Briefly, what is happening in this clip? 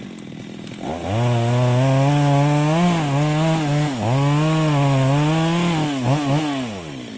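Two-stroke chainsaw cutting into a large mahogany trunk, its engine pitch dipping and recovering under load.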